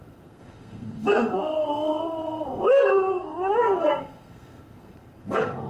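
Husky barking and howling at her own reflection: a sharp bark about one and a half seconds in draws out into a wavering, howl-like call lasting about three seconds. Another bark starts near the end.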